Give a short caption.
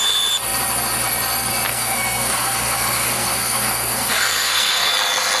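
Bandsaw running steadily with a low motor hum, its blade cutting through small wooden blocks in four short stretches.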